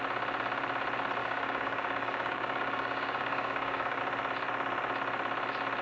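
Film projector running: a steady mechanical whir with a fast, even flutter and a low hum underneath.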